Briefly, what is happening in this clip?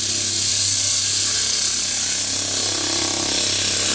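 A wood lathe runs with a steady hiss as a hand chisel cuts a spinning wooden handle.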